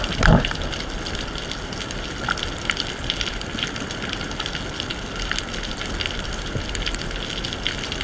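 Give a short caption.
Underwater ambience picked up by a camera on a speargun: a steady faint crackle of many tiny clicks.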